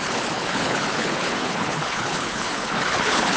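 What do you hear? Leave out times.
A steady rushing noise with no pitch to it, with small swells in loudness.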